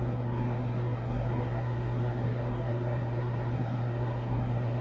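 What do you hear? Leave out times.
A steady, unchanging low mechanical hum, like a small fan or electric motor running continuously.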